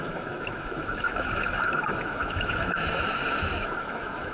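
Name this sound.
scuba bubbles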